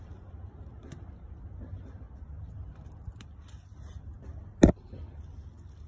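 Green beans being picked by hand off the vine: faint rustling and small clicks, with one sharp, loud snap about four and a half seconds in.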